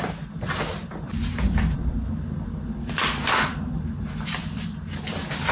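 Household handling sounds: scattered soft knocks and clacks, with two sharper clacks in quick succession about halfway through, over a low steady hum.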